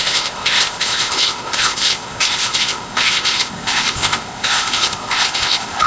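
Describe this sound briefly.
Round stone pestle rubbing and pressing grated coconut and ground chili paste on a flat stone grinding slab, a soft scraping with each stroke.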